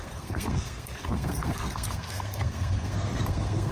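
Scattered footsteps and light taps on asphalt as a person and a leashed dog walk, over a low steady hum that comes in about a second in.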